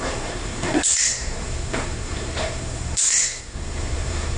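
Australian Shepherd puppy's paws tapping and stepping on a cardboard box: three sharp clicks, roughly two seconds apart, with softer taps between them.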